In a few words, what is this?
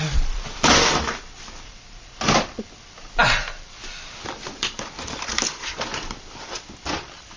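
body movement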